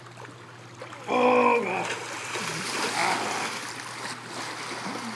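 Water splashing in a swimming pool as a person swims through it. There is a short loud call from a voice about a second in.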